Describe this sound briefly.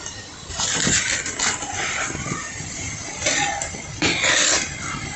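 Metal spoons scraping and knocking against a cast-iron pot and each other while scooping stiff peanut-and-rapadura candy, an irregular run of short sharp scrapes and clicks.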